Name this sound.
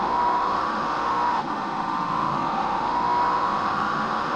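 race car engine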